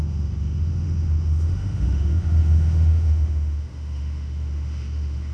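Off-road vehicle engine running low and steady, building a little from about one and a half seconds in, then dropping off sharply about three and a half seconds in and settling at a lower level.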